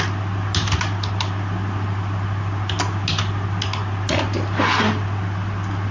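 Laptop keyboard being typed on: a handful of separate keystroke clicks in small clusters, over a steady low hum. Two short, soft rushes of noise, one at the very start and one about four and a half seconds in.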